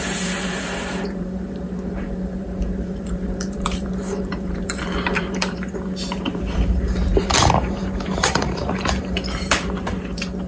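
A person chewing a mouthful of tender pork chop, mashed potatoes and green beans, faint, with a few sharper mouth clicks in the second half.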